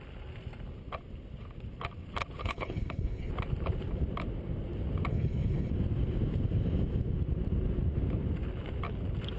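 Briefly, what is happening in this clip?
Wind buffeting the microphone of a bicycle-mounted camera, mixed with tyre rumble.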